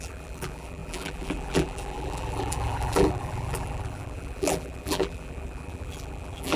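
A handful of short, sharp clicks and knocks, about five in all, the loudest about three seconds in, over a faint steady low hum.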